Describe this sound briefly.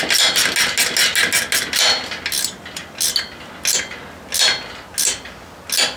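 Small metal wrench clicking on the carburetor's clamp bolt as it is tightened onto the intake neck: two fast runs of rapid, even clicks with a short pause between.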